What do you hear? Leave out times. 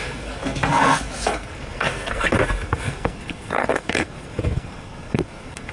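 A cosmetic jar of sleeping mask being handled and opened: a series of short clicks and scrapes from the lid and jar.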